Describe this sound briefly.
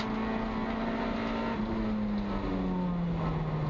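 Race-prepared 1996 Acura Integra's four-cylinder engine heard from inside the stripped cabin, running hard at high revs.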